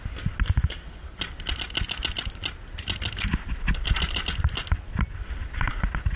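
Paintball markers firing in irregular runs of sharp pops and clicks, several a second, with a few heavier cracks among them.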